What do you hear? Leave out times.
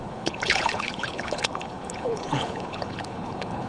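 Water sloshing and splashing around a large flathead catfish held by its lower jaw in the river at the bank's edge.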